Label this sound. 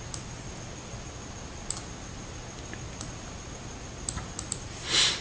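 computer mouse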